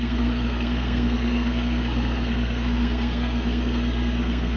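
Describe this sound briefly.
Steady electrical-mechanical hum of a reef aquarium's running pumps and equipment, with a fixed low pitch.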